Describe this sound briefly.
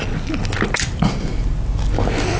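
Close-miked chewing and biting of a bread slice topped with chicken biryani, gravy and boondi raita: irregular soft, wet clicks and crunches, with a few sharper crunches scattered through.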